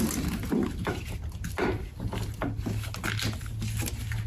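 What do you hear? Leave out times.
Hands working in a car's engine bay, moving and securing a rubber fuel hose with a bungee cord.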